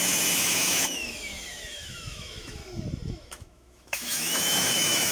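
High-pressure washer spraying water onto a metal-mesh air-handler filter, then cut off about a second in: the machine's whine falls away as it winds down to near silence. Just past four seconds it starts again, the whine rising quickly back to a steady pitch as the spray resumes.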